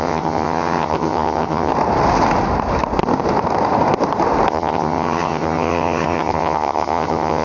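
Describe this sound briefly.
Aerial fireworks bursting overhead in a continuous barrage: a dense, unbroken stream of pops and crackling with no pauses.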